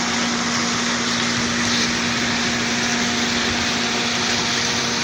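Steady mechanical hum: a constant low drone with a fainter higher tone over an even hiss, unchanging throughout.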